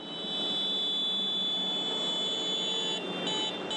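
A high-pitched horn held for about three seconds, then sounded as a string of short toots, over the steady noise of passing tractors.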